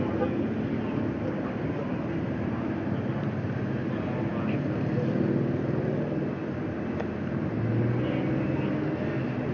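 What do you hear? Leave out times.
A fire engine's motor running at high revs to drive its water pump, a loud steady drone.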